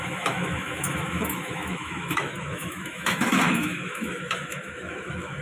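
Besan-and-onion pakoras deep-frying in hot oil in a kadhai: a steady sizzle with a few sharp clicks and knocks, the loudest around three seconds in.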